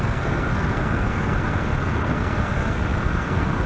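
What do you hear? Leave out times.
Wind noise and the Yamaha Tracer 700's parallel-twin engine held at full throttle at top speed, about 190 km/h in sixth gear: a loud, steady rush with a faint, steady engine tone underneath.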